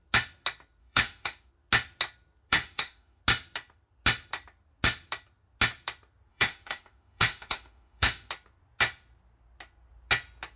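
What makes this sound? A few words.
hammer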